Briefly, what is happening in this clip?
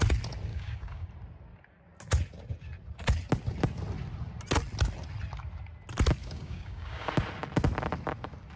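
Professional display firework shells firing from mortar racks close by: a rapid, irregular string of sharp booms, often in quick pairs and clusters, over stretches of hissing crackle.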